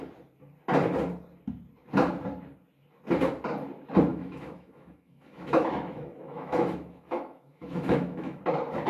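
Hoover front-loading washing machine in its wash cycle: the drum turns with a low motor hum while a wet bath mat and mop heads tumble, each turn bringing a surge of sloshing water and soft thuds, about once a second.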